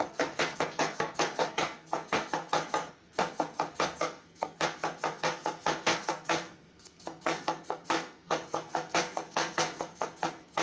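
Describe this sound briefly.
Chef's knife slicing a cucumber on a plastic chopping board.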